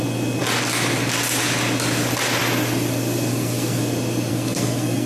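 A kitchen cloth being handled and rubbed: three short rustling swishes between about one and two and a half seconds in, and a small click near the end, over a steady low hum.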